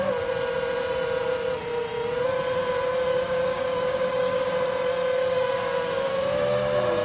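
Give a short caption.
Multirotor drone's motors and propellers whining, the pitch rising and falling with the throttle.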